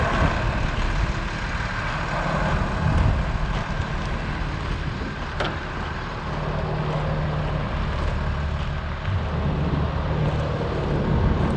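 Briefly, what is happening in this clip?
Freightliner M2 service truck's diesel engine idling steadily.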